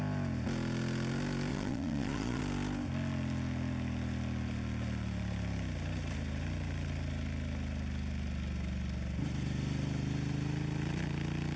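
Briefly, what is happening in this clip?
Honda Transalp XL750's parallel-twin engine running on the move, its pitch repeatedly rising and falling as the throttle is opened and closed.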